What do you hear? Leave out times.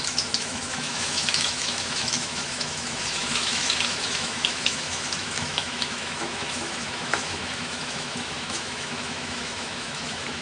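Breadcrumb-coated cutlets frying in hot oil in a pan: a steady sizzle with sharp crackles now and then.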